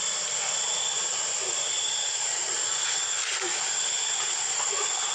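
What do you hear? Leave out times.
Steady chorus of forest insects: a continuous high shrill with a lower pulsing trill beneath it. A few sharp clicks break through.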